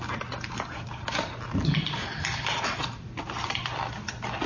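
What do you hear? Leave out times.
Toys and small props being handled and moved on a tabletop set.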